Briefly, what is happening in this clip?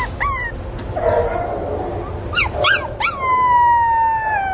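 A pinscher puppy crying for its mother: repeated high-pitched whines and yelps, each falling in pitch.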